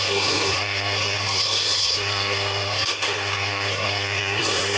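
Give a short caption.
Wood lathe running with a steady low hum while sandpaper is held against the spinning wooden spindle, a continuous rasping rub.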